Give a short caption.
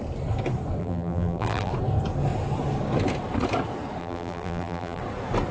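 Police patrol car driving, its engine and road noise heard from inside the cabin as a steady low hum, with a few sharp knocks.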